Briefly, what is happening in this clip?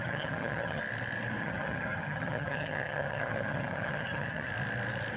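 2011 GasGas EC300's 300 cc two-stroke single-cylinder engine running under load on a dirt bike at speed, its pitch rising and falling with the throttle, with wind rushing over the onboard camera's microphone.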